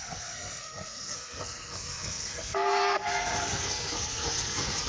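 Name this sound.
steam locomotive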